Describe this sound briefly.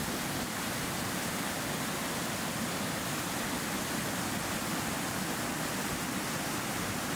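Steady rushing of a waterfall, water pouring down over rock in an even, unbroken wash of noise.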